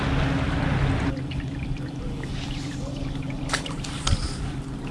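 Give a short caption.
A canoe under way: a steady low motor hum with water rushing along the hull.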